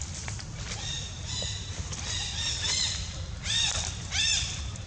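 Young long-tailed macaque squealing: a string of short high calls that builds to two loud arching cries about two thirds of the way in, over a low steady rumble.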